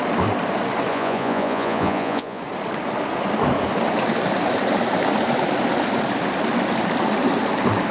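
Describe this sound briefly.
Creek water rushing steadily.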